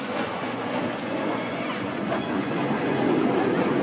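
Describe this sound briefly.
Jet engine noise from a formation of USAF Thunderbirds F-16 Fighting Falcons flying overhead.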